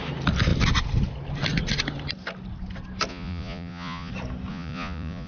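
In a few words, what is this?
fishing reel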